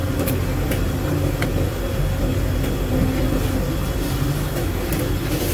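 Steady machine hum, like a fan or appliance running, with a few faint clicks of a table knife spreading sauce on a flatbread over a marble counter.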